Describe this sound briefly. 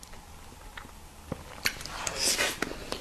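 Close-miked eating of soft cream sponge cake with mango pieces: wet chewing and smacking mouth sounds, with many short irregular clicks.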